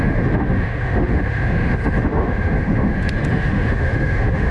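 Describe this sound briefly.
Wind buffeting the microphone of a camera on a racing bicycle moving at speed, a steady rushing noise, with a steady high whine held over it and a few faint clicks.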